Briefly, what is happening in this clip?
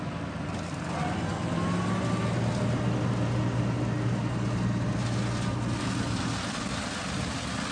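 Seppi M. WBS flail mulcher working, driven by its tractor's engine.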